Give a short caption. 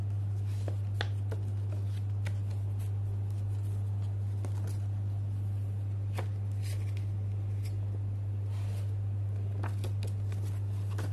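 A steady low hum throughout, with scattered rustles and crinkles of a paper leaflet being unfolded and handled.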